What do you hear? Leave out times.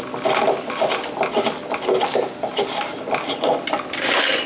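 A 1.5-inch threaded ABS pipe being unscrewed by hand from a plastic sump pump's discharge outlet: a series of short, irregular plastic scrapes and knocks.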